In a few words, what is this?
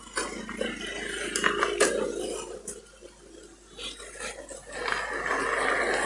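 air hose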